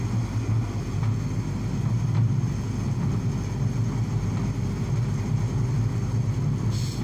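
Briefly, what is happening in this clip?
Vibratory feeder running with briquettes in its steel tray: a steady low hum and drone that holds unchanged throughout.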